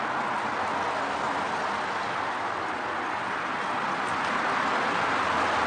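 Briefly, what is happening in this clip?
Shallow brook water running over stones and rubble, a steady rushing that grows gradually louder.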